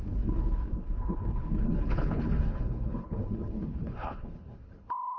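Inside a car driving on a rain-soaked road: a steady low rumble and hiss of tyres and rain on the wet surface. A flat one-tone censor bleep sounds briefly at the very start and again from about four and a half seconds in.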